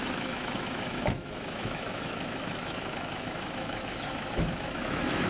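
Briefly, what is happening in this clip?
Toyota Innova MPV starting up and driving off.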